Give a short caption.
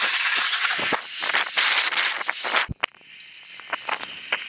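Dyson V8 cordless stick vacuum running with a small nozzle, sucking up spilled sand and grit: a loud steady hiss with a faint high whine.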